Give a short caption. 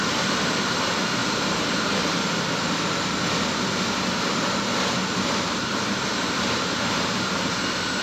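Electric core drill cutting concrete, its motor running steadily under load with a loud, high whine over a rough grinding noise.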